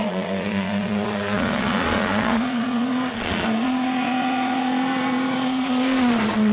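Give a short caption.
Small racing touring cars, an NSU TT first, running hard up a hill-climb course one after another, engines held at high revs with brief dips in pitch at each gear change.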